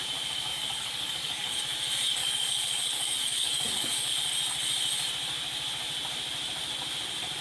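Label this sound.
band saw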